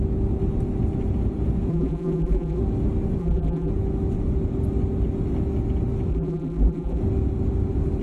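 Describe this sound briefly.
Airbus A350-900's Rolls-Royce Trent XWB turbofans at takeoff thrust during the takeoff roll, heard inside the cabin beside the engine.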